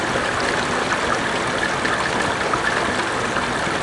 Soundscapes > Nature
Rain falling combined with water running on the ground, steady outdoor ambience.
ambience, outdoor, rain, running, storm, water, weather, wet